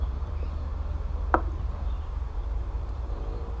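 An aluminium beer can set down on a wooden tabletop: one short knock about one and a half seconds in, over a low steady outdoor rumble.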